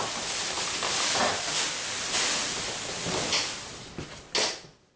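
Thin plastic wrapping sheet rustling and crinkling as it is pulled off a washing machine and bundled up. It fades off about four seconds in, gives one last short rustle, then cuts off suddenly.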